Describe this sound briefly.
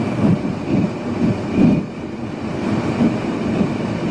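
Steady rumble of a car driving at highway speed, heard from inside the cabin: tyre and engine noise.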